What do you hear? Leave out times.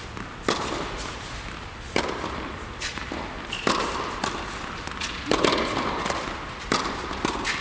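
Tennis rally on an indoor hard court.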